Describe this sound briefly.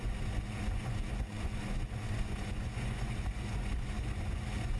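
Outboard motor pushing a small boat at high speed, a loud, steady hum.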